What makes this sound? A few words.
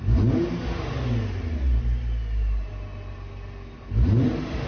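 car engine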